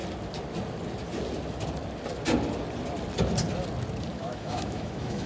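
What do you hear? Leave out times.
Steady low rumble of a boat under way, mixed with wind on the microphone.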